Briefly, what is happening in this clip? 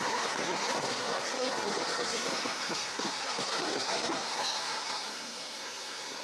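A boat engine running steadily under way, with indistinct voices over it.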